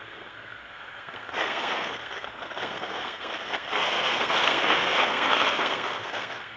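Rushing noise of a moving car heard from inside it. It swells about a second in and is loudest in the middle.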